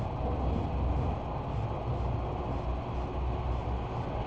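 Toronto subway train running, heard from inside the passenger car: a steady, loud rumble of wheels on rail and car noise as the train moves out along the platform and into the tunnel.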